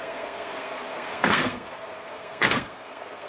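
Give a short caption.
Heavy oak timber knocking against the steel bed of a chainsaw mill as the sawn beam is shifted by hand.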